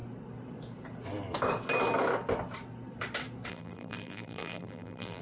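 Kitchen dishes and cutlery clinking and knocking, with a denser clatter about two seconds in and scattered lighter clicks after.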